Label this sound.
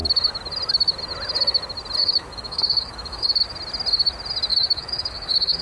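cricket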